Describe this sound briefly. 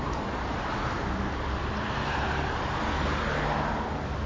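Steady vehicle noise on a wet road.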